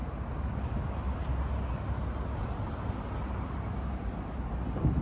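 Steady outdoor street noise, mostly a low rumble, which swells briefly near the end.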